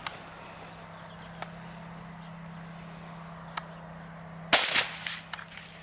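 A single sharp rifle shot about four and a half seconds in, with a brief echo after it, over a steady low hum and a few faint clicks.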